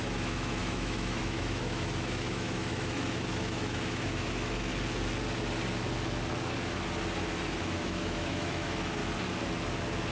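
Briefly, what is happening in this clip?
Tandem paramotor's engine and propeller running steadily at high power.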